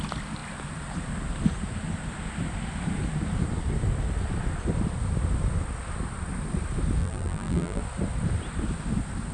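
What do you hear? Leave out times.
Wind buffeting the microphone: a gusty low rumble that rises and falls throughout.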